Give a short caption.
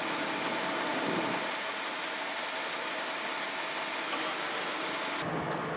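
Ferry's engine running steadily, a constant loud drone with a few held tones, heard on board the MV Pangani II during the river crossing.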